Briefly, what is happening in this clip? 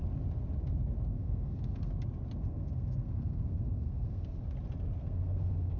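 Steady low rumble of engine and road noise inside a moving sheriff's patrol car, with a few faint clicks.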